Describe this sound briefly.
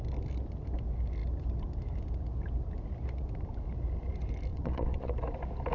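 A kayak on open water: a steady low rumble of water and air around the hull.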